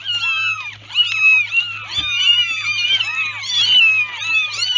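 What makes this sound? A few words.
kitten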